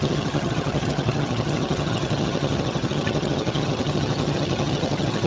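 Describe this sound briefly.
A water pump's engine running steadily, with water pouring from its outlet hose through a net into a woven bamboo basket.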